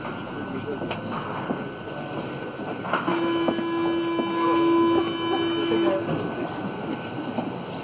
Rue de Menilmontant, Paris, France - Ménilmontant subway
In the subway from Menilmontant to Alexandre Dumas.